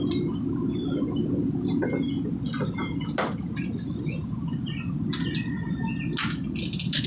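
Small songbirds chirping faintly in short scattered calls over a steady low background hum, with three sharp clicks or taps, the loudest a little past the middle.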